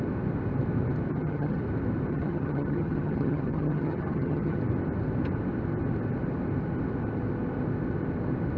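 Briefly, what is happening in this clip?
Steady roar of a Boeing 737 airliner's jet engines and airflow, heard inside the cabin during the descent, with a faint steady hum running through it.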